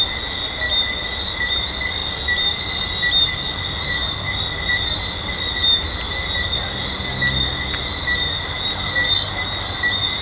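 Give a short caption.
Night chorus of Jamaican treefrogs: many high-pitched pulsing calls blending into a continuous, steady shrill chorus.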